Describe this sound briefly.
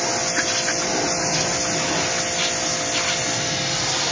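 Pressure washer spraying water against a boat's hull.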